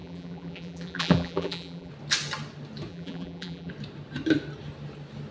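A few light knocks and clatters as a countertop blender's plastic jar and lid are handled and a milk carton is set down on the counter, over a low steady hum.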